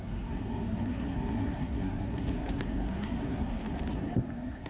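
Keys jangling and light metal clicks as a key is handled at a stainless-steel lock, with one sharp click about four seconds in, the loudest sound. A steady low motor hum runs underneath.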